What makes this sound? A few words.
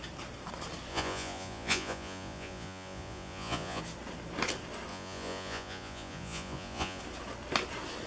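trading cards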